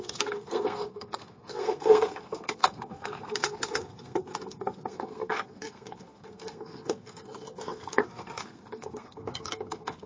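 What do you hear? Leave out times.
An electric power tool motor briefly starts.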